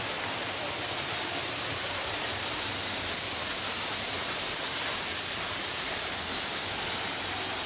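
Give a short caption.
Waterfall and the rocky stream below it rushing: a steady, unbroken hiss of running water.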